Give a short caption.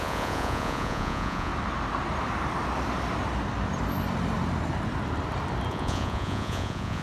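Steady road traffic.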